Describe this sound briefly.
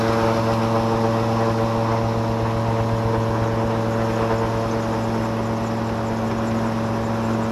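Light aircraft's piston engine and propeller heard from inside the cockpit.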